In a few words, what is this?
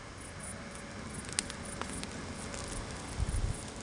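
crickets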